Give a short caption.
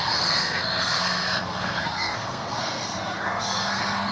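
A continuous background chorus of many birds calling over one another, over a low steady hum.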